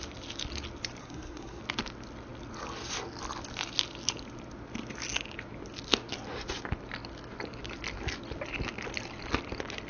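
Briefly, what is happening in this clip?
Close-miked biting and chewing of sauce-glazed Korean fried chicken (Mom's Touch allulose yangnyeom chicken), the coating crunching in irregular bites, a few louder crunches among them.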